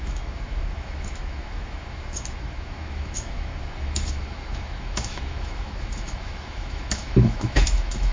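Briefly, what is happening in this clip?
Scattered faint clicks of a computer mouse and keyboard at irregular intervals over a low steady hum.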